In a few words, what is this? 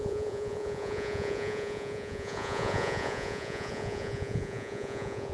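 motorboat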